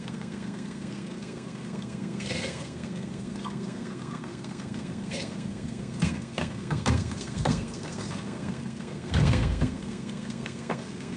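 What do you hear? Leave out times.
Blended tomato sauce simmering in a frying pan on a gas stove: a steady low hum with a few brief pops.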